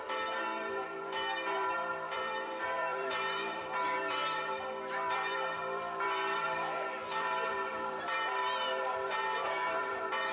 Christuskirche, Hamm, Germany - Yes Afrika Festival...
… we are at the community hall of a Lutheran church, the “Christuskirche”, in Hamm West… a large very colourful audience is gathered here… many in African attire… people are streaming in and out of the hall, children running around… it’s Saturday, church bells are ringing, often… mixing in with the Festival’s multilingual voices… and the constant beat from the hall… it’s the Yes Afrika Festival 2014…